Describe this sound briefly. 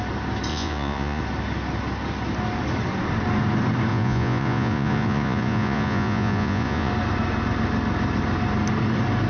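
KiHa 47 diesel railcar's engine idling.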